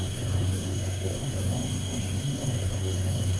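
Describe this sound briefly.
Steady low electrical hum with fainter higher buzzing tones, unchanging throughout.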